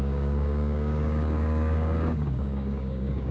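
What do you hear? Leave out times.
QJ Motor SRK 400 motorcycle's engine and exhaust under riding, the revs climbing and falling over and over as the throttle is opened and closed and the gears change.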